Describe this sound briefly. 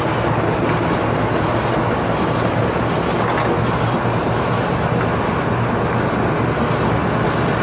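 Diesel freight train, a Class 66 locomotive hauling covered hopper wagons, passing at a distance: a steady low engine drone with the rumble of the wagons.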